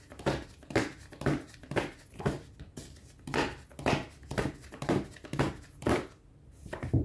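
A deck of tarot cards being shuffled by hand: a run of quick card slaps and riffles, about two to three a second, breaking off briefly near the end before a couple more.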